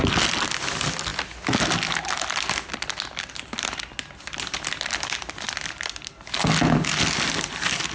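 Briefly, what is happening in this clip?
Clear plastic parts bag crinkling and rustling as it is handled and turned over, with a few louder bumps along the way.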